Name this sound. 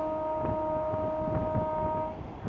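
train horn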